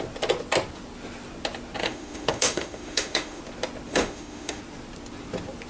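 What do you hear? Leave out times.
Small screws and a screwdriver clicking and tapping against a filmstrip viewer's case as screws are fitted into its frame.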